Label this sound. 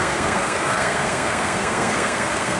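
ambience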